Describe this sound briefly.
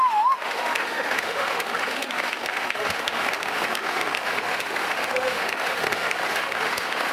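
Large audience applauding steadily and without a break, with a few short calls or whistles rising above the clapping.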